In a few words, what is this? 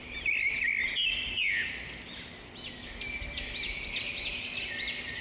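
bird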